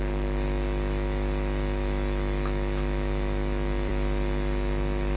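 Steady electrical mains hum in the recording, a low buzz with a stack of even overtones that stays level throughout.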